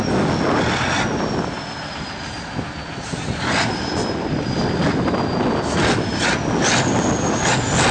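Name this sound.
truck engine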